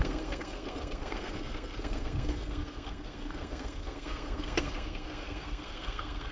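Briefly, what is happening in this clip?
Mountain bike rolling fast down a rocky dirt trail: tyres crunching over gravel and stones, the bike bumping and rattling, and wind rushing on the body-mounted microphone. Several short high-pitched squeals cut in.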